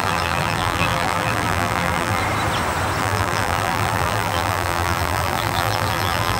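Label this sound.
crow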